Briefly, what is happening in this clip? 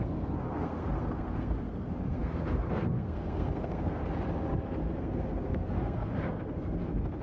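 Helicopter running in flight.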